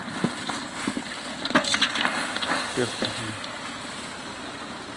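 Long-handled ladle stirring and scraping chicken pieces in a large metal pot, with several clinks and knocks against the pot over a steady hiss from the cooking.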